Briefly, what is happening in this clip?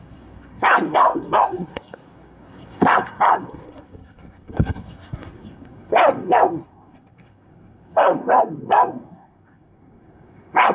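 A dog barking in bursts of two to five short, sharp barks.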